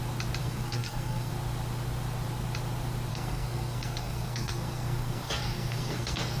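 Computer keyboard keys tapped in scattered single presses and quick pairs while code is entered, the taps coming thicker near the end, over a steady low hum.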